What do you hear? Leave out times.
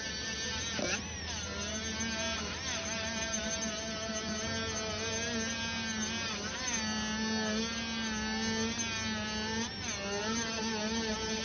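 URAWA handheld micro-motor rotary tool running a buffing wheel against a metal medal, a steady whine whose pitch briefly swoops several times.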